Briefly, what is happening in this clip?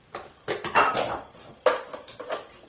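Plastic parts and small hardware of a kids' ride-on toy car clattering and knocking as it is assembled, with a wheel being fitted onto its axle. Scattered clicks and rattles.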